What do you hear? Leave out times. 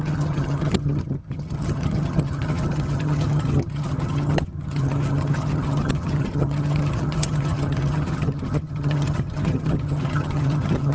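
Wind buffeting the microphone of a camera moving at running pace alongside the runners: a steady low rumble with crackling gusts and brief dips.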